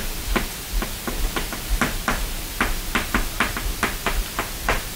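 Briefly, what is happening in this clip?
Chalk on a blackboard while numbers and brackets are written: a faint, irregular run of short sharp ticks as the chalk strikes and lifts off the board.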